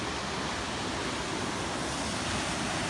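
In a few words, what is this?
river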